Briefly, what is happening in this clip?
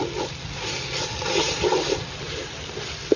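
A wooden ladle stirs dried sweet-pepper paste and pounded kroeung frying in oil in an aluminium pot, giving sizzling and scraping.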